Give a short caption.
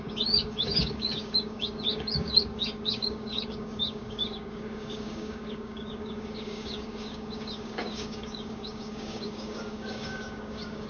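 Newly hatched chicks peeping in an incubator.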